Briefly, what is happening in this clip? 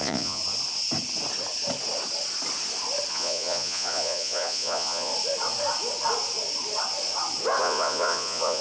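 Steady high-pitched drone of insects.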